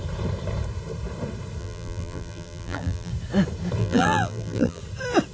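A low, steady rumble of rain and wind. Over it, from about two and a half seconds in, come a few short, pained vocal sounds like groans and a cough-like gasp.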